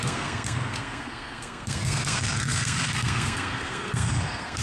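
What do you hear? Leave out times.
Volleyballs struck in forearm passes and bouncing on the sports-hall floor: irregular sharp thuds from several balls at once, echoing in a large gym.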